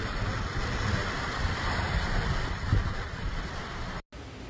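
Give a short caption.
Waterfall cascading over rocks at close range.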